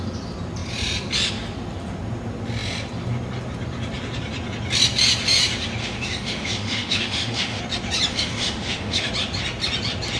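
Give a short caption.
Parrots squawking: a few separate calls early.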